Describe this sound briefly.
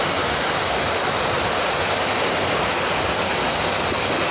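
Steady rushing hiss of a small waterfall splashing onto the rocks and pool below.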